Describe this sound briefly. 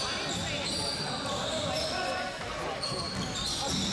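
Live indoor basketball game: a basketball bouncing on a hardwood court and sneakers squeaking, amid voices of players and spectators echoing around a large gym.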